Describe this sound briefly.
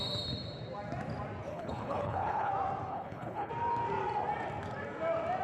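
Basketballs bouncing on a gym court among many spectators' voices and shouts that echo in the large hall, with a few short high squeaks.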